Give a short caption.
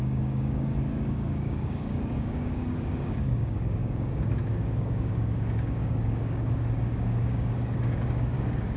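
A 5.3L V8 pickup exhaust through a Cherry Bomb Glasspack, heard inside the cab under acceleration: the engine note climbs.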